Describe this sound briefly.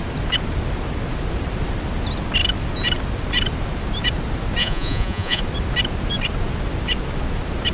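Newly hatched killdeer chicks peeping faintly under the brooding parent.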